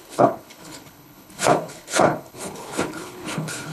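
Chinese cleaver chopping on a thick wooden cutting board: three heavy, uneven chops in the first couple of seconds, then a couple of lighter knocks.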